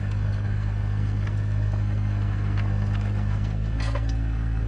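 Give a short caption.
Takeuchi TB016 mini excavator's diesel engine running steadily while the boom and bucket are worked hydraulically, its note shifting a few times as the load changes. About five sharp metallic clinks come from the digging linkage.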